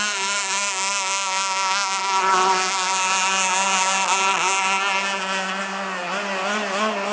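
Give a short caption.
Stock Zenoah 260 two-stroke gas engine of an RC racing catamaran running at high revs on the water, a buzzing note whose pitch wavers as the boat runs.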